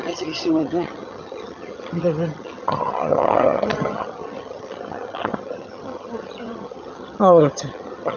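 Honey bees buzzing around open hives, with single bees passing close by in short buzzes that slide in pitch; the loudest pass comes near the end.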